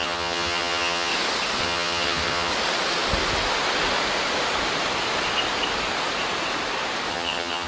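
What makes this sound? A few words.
wind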